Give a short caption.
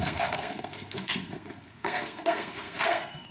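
A cardboard box of sugar being handled and worked open on a granite counter: a series of separate rustles, taps and knocks, with some clinks of kitchenware.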